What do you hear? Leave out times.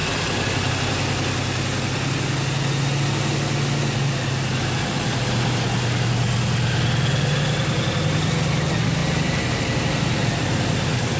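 Jacobs R-755 seven-cylinder air-cooled radial aircraft engine idling steadily.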